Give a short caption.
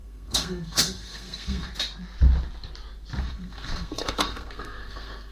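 Clatter of household items being handled and set down.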